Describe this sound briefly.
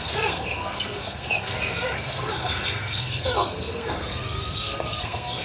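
Many small birds chirping constantly in quick, high, falling notes.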